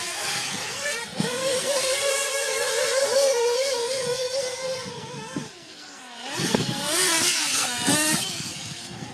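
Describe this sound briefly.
Several radio-controlled off-road buggies racing, their small engines whining high and rising and falling in pitch as they rev and back off through the track. The sound swells and fades as the cars pass near and away.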